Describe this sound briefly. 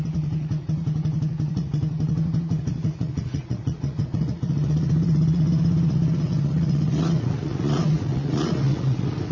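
Neptune 125 underbone motorcycle's engine running through a chrome aftermarket exhaust, holding a steady, fast idle.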